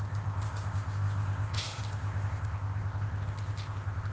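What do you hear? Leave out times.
Eating by hand: rice and mushroom curry mixed on a plate with the fingers and chewed, with scattered short clicks and smacks, over a steady low hum.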